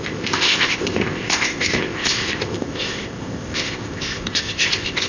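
Kitchen handling on a metal baking tray of vegetables: scattered light clicks and short scrapes, over a faint steady hum.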